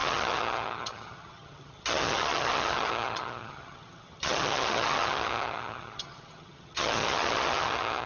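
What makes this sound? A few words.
gunshot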